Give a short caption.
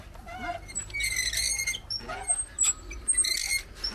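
Hand-cranked wooden well windlass turning as a bucket is wound up, with a few short high squeaks and light clicks from the crank and drum. Birds chirp faintly and quiet voices are heard.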